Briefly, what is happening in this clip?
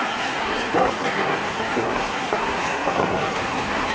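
Running noise of a railway passenger coach heard from on board: a steady rumble and clatter of wheels on rail, with a few sharp knocks over rail joints.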